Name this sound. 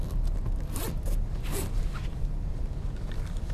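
zipper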